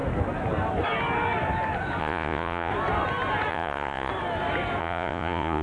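Spectators at an outdoor football game talking over one another, several voices overlapping into a general chatter.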